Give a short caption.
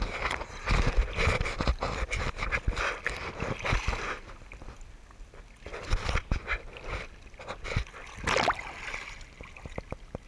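Seawater sloshing and splashing around a camera held right at the waterline, with scattered sharp knocks against the housing.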